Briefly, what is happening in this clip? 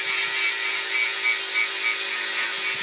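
Electric angle grinder running steadily with a sanding disc, its motor whine under the hiss of the disc grinding paint off a metal motorcycle fuel tank.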